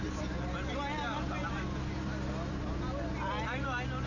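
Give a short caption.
Minibus taxi engine running, heard from inside the passenger cabin.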